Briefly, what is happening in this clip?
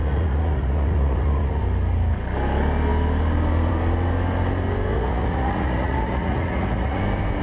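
ATV engine running under way, heard from on board the quad, its pitch wavering with the throttle.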